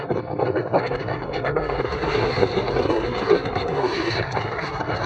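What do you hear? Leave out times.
Wind blowing across the microphone, a dense steady rush that gusts unevenly.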